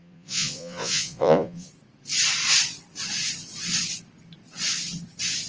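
Repeated short scraping strokes, roughly two a second, with a brief thud about a second in.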